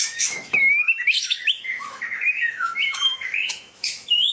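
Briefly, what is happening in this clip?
A white-rumped shama of the Medan type singing hard and almost without a break: a loud, constantly changing run of whistled phrases, rapid trills and sharp ticking notes, with only a couple of brief pauses.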